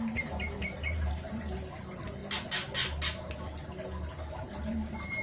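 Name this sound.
songbird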